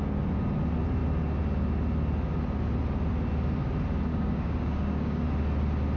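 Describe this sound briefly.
Engines of a small passenger shuttle boat running steadily under way, a loud constant low drone, with the wake rushing along the hull.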